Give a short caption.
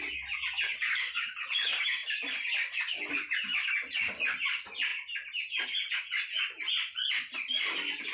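A flock of broiler chickens peeping and clucking, a dense, continuous chorus of short high calls.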